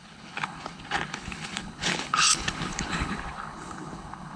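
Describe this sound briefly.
Footsteps and rustling through dry pine needles and twigs on a forest floor, with irregular crackles and snapping twigs.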